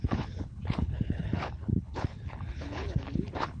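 Footsteps on a wet gravel and mud track, irregular steps a few per second.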